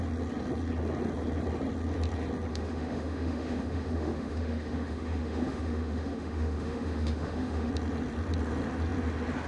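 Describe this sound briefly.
Steady rumble of wind over the microphone and road-bike tyres rolling on asphalt, heard from a handlebar-mounted camera while riding.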